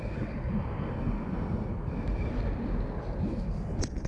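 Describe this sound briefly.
Wind buffeting a head-mounted action camera's microphone during a parachute descent under a round military canopy, a steady, dense rush.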